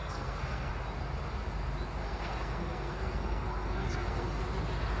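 Steady outdoor background noise with a low rumble underneath, and two short, faint high chirps, one near the start and one about four seconds in.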